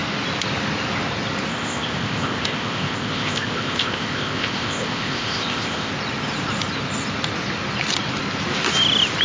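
Outdoor shoreline ambience: a steady low background rumble with faint, repeated high bird chirps. A few louder bird calls and sharp clicks come near the end.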